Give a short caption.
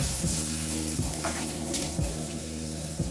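Sliced green chillies, onion and carrot sizzling in hot oil in a kadai, with a spoon clinking and scraping against the pan in frequent sharp knocks as they are stirred.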